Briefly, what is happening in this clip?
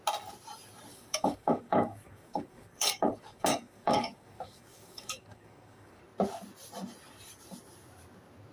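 Hand kneading semolina-and-flour dough in a plastic bowl: irregular knocks and taps as the knuckles press the dough against the bowl, some sharp.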